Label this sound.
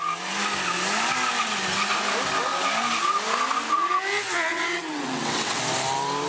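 motorcycle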